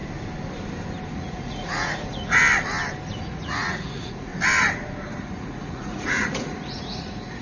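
Crows cawing: about five short caws, the loudest about two and a half and four and a half seconds in, over a steady background hiss.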